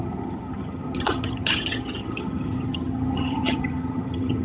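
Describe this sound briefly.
Red deer stag's hooves squelching and splashing in a muddy wallow.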